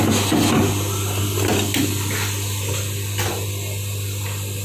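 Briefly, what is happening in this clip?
Steady hiss of a hot-air rework gun blowing over a low hum, used to take a shorted IC off a motherboard.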